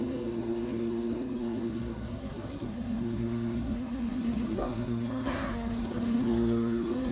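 Hydraulic power unit of a scrap metal baler, its electric motor and hydraulic pump running with a steady, constant-pitch hum. A couple of short metallic knocks come about four and a half and five and a half seconds in.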